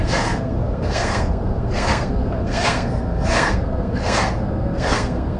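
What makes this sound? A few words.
pet brush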